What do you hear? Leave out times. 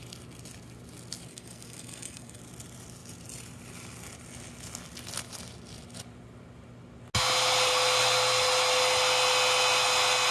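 Compact router running steadily with a constant whine as it cuts grooves into an MDF sheet along a guide rail.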